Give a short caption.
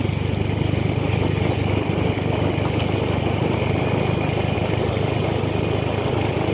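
Motorcycle engine running steadily while riding, with wind rushing over the microphone.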